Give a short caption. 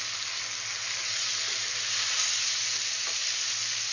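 Fish pieces in onion masala sizzling in a wok while a spatula stirs through them, with sharp knocks now and then as the spatula strikes the pan.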